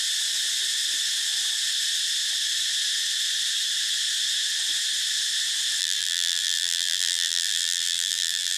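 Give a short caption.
Steady, loud drone of a tropical insect chorus, many insects calling together without a break.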